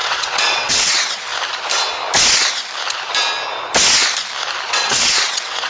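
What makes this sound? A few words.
rifle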